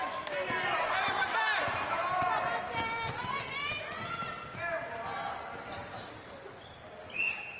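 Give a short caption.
Basketball bouncing on a hardwood gym floor amid overlapping shouts and chatter from players and spectators in a large gym. A short steady whistle.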